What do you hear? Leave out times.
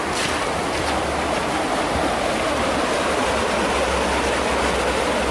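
Steady rush of the Housatonic River running over rocks in shallow rapids, with wind buffeting the microphone.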